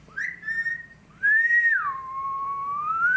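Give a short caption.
Indian ringneck parrot whistling: a few short up-and-down whistles.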